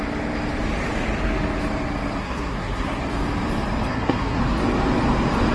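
Motor vehicle engine running steadily with road noise, getting slightly louder toward the end.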